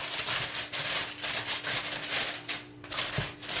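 Aluminium foil crinkling and crackling in dense, irregular bursts as it is pressed and crimped by hand around the rim of a metal mixing bowl.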